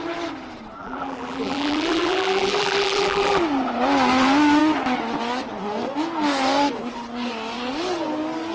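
Turbocharged Toyota 2JZ inline-six in a Volkswagen Beetle drift car at high revs, its pitch rising, holding and dropping repeatedly as the throttle is worked through the drift, over the screech of rear tyres spinning into smoke. Loudest about three to five seconds in.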